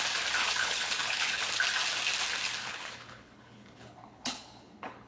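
Ice cubes rattling inside a stainless steel cobbler cocktail shaker shaken hard for about three and a half seconds, then stopping. Two sharp metal clinks from the shaker's cap follow about a second later.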